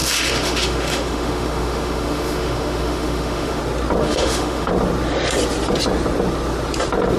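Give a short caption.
Hands working dough strips on a parchment-lined metal baking tray.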